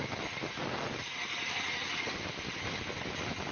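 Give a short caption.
Bandsaw mill running steadily while its blade rips acacia planks lengthwise.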